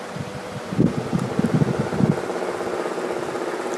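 A steady mechanical hum, with a cluster of soft low thumps about a second in, the first of them the sharpest.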